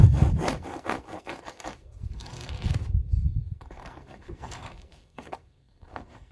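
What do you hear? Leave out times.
A long bread knife sawing back and forth through a crusty sourdough loaf, the crust rasping with each stroke.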